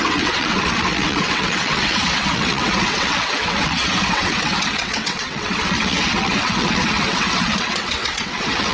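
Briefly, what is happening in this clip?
Engine of a concrete mixer and lift machine running steadily under load.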